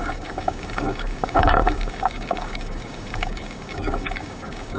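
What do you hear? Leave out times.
Underwater knocks and clicks from spearfishing gear and a speared fish being handled against the camera housing, a handful of sharp knocks over muffled water noise.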